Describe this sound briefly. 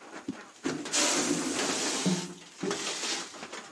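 Handling noises from woven rice sacks and wooden parts around an idle rice mill.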